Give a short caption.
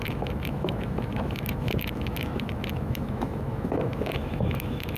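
Wooden rolling pin rolled back and forth over a slice of bread on a board, flattening it, with many quick irregular clicks and taps as it goes.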